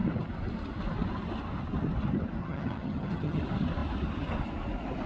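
Erupting volcanic vent with lava fountaining: a steady, dense rumble with an irregular crackling texture, with wind buffeting the microphone.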